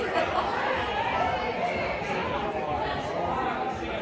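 Crowd chatter: several people talking at once, no one voice standing out, at a steady level.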